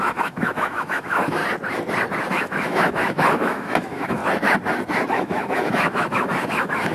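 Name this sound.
seat scrubbing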